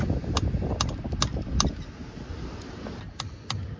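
Hammer tapping a screwdriver held against a 4WD's bare front wheel hub: a string of short, sharp metal taps at uneven intervals, about nine in all, with a pause in the middle. A low rumble runs underneath.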